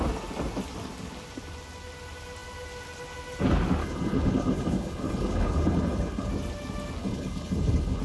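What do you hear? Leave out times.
Steady rain with thunder.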